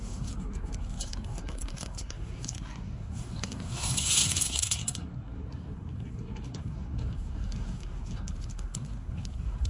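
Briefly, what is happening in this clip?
Cats chewing dry food: a run of small crisp crunches over a steady low rumble.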